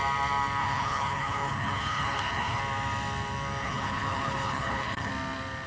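Paramotor engine and propeller running steadily in flight, a constant pitched drone, fading out near the end.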